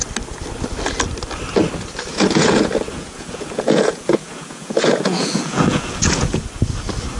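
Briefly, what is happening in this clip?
Handling noise from fishing tackle.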